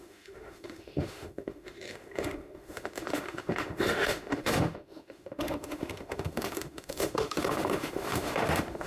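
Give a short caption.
Cardboard action-figure box being opened by hand, with sharp clicks and scrapes of the flaps.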